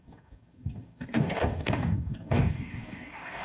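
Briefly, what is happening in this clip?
Irregularly spaced sharp clicks and knocks inside a car cabin.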